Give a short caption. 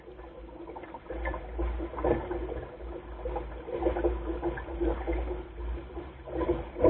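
Water splashing and gurgling against the hull of a Goat Island Skiff sailing dinghy under way, in irregular surges, with a low rumble underneath.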